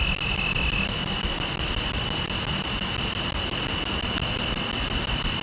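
Wind buffeting the microphone as a steady low rumble, with a steady high-pitched trill running through it.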